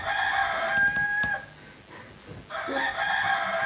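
A rooster crowing twice, each crow about a second and a half long, with a short pause between.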